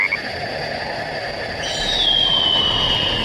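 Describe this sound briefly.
Nature ambience of frogs croaking, a dense chorus of short low croaks mixed with quick high chirps, over steady high-pitched tones.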